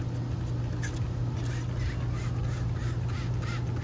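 Trigger spray bottle of wash-and-wax cleaner squirted repeatedly onto a camper's fiberglass side wall, a rapid run of short spray hisses at about three a second.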